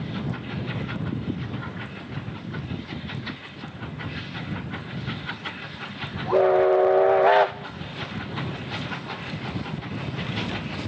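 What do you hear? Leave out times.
Victorian Railways J class steam locomotive J549 working a train as it approaches.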